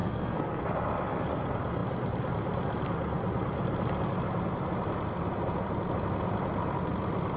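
Farm tractor's diesel engine running steadily.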